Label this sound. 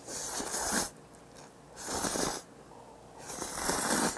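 noodle slurping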